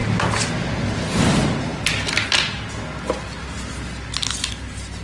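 Handling noise: a cardboard box tray being moved and a plastic phone charger picked up off a wooden table, giving a scatter of light clicks and taps over a steady low hum.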